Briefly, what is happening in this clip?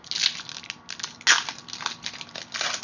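Trading card pack wrappers crinkling and rustling as packs and cards are handled and opened, in irregular crackling bursts with small clicks.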